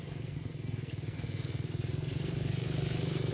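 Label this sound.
engine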